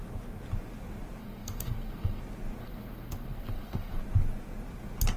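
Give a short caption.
Scattered computer keyboard keystrokes and mouse clicks, a few at a time with pauses between them.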